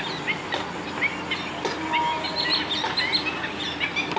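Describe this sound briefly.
A flock of black-winged stilts calling, with many short, sharp calls overlapping in a dense chorus.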